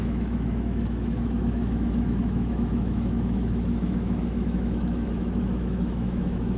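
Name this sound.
hum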